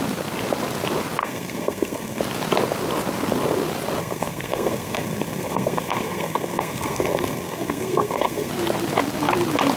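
Clear plastic blister pack being handled and cut open with scissors: scattered small clicks and crackles of the plastic, with a few sharper snaps around five and a half seconds in and again near the end.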